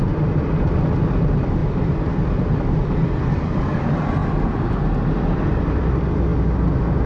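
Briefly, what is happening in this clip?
Car driving at road speed, heard from inside the cabin: a steady engine and tyre rumble.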